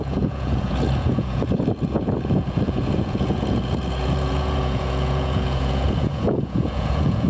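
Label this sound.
tractor engine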